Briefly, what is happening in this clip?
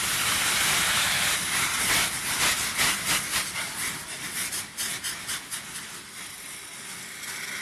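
Several hand-held saites, home-made cardboard gunpowder rockets, hissing hard as they spray sparks.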